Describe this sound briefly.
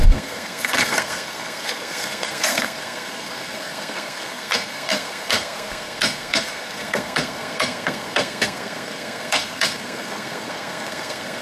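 Bamboo strips clacking and tapping against upright bamboo stakes as they are woven into a round frame.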